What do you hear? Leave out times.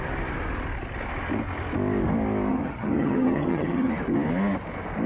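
Husqvarna enduro motorcycle engine being ridden hard over rough dirt trail, the revs rising and falling again and again as the throttle is opened and closed, with a steady rush of noise over it.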